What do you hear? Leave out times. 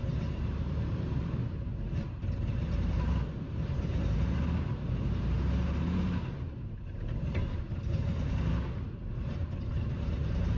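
Square-body Chevrolet pickup's engine running steadily.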